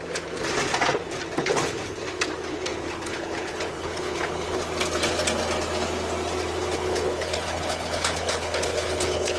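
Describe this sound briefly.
John Deere 1025R compact tractor's three-cylinder diesel engine running under load while driving a PTO-powered King Kutter rotary tiller through soil. The tiller tines churn the ground with scattered clicks and knocks.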